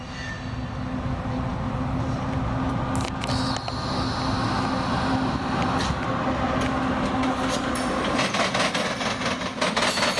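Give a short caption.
Diesel-hauled freight train passing close by.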